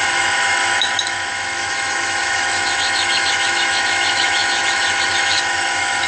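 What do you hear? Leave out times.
Surface grinder motor running with a steady whine. A few sharp clicks come from steel clamp jaws being handled and set down.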